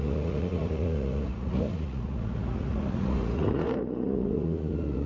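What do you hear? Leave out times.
Sport motorcycle engine revving.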